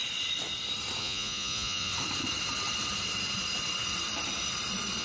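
Compressed-air EXAIR Reversible Drum Vac running in vacuum mode: a steady rushing hiss of air as it sucks liquid up its hose into the drum.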